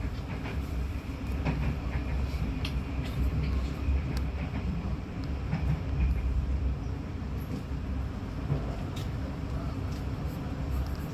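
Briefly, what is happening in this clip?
Steady low rumble of a passenger train running at speed, heard from inside the carriage, with a few faint clicks over it.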